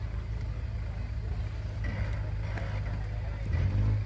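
A 4x4 off-road vehicle's engine running with a steady low rumble, swelling louder briefly about four seconds in.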